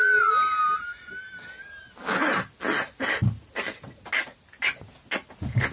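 A man's helpless laughter: a long, high, wavering squeal of about two seconds, then a run of short, breathy, gasping laugh bursts, a few a second.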